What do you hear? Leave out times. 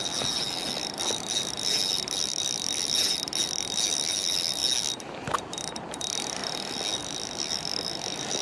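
Spinning fishing reel ratcheting steadily while a hooked trout is played on ultralight tackle.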